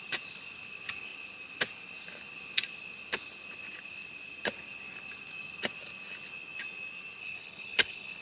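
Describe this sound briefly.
Steady chirring of crickets.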